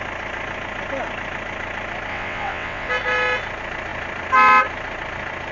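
Vehicle engine idling with two short car-horn toots about a second and a half apart, the second louder and shorter.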